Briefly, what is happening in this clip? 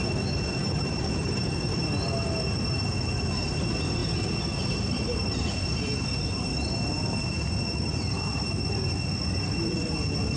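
Insects droning in one steady, high-pitched tone, over a low rumble of outdoor background noise.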